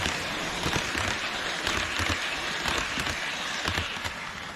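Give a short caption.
HO-scale model trains running on plastic-based sectional track: a steady rattle and clatter of small metal wheels over rails and joints.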